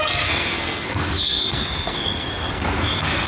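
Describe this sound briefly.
Basketball game on a hardwood gym floor: a ball bouncing, repeated short high squeaks of sneakers on the court, and indistinct players' voices.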